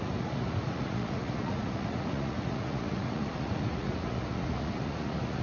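Steady low rumbling hum inside a standing MTR M-Train car at a platform, with no distinct events.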